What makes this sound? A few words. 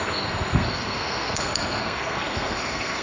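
clicker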